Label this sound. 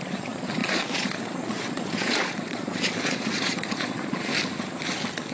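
footsteps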